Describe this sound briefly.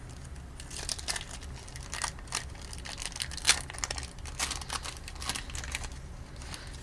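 Plastic foil wrapper of a hockey card pack being torn open and crinkled.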